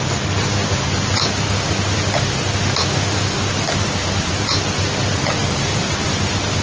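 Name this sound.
clicks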